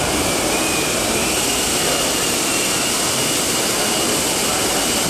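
Steady, even background roar of a large exhibition hall, with a faint high whine running through it that rises slightly about one and a half seconds in.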